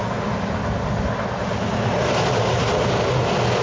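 LHB passenger coaches of an express train running at speed: a dense, steady rush of wheel, rail and wind noise, growing louder about halfway through.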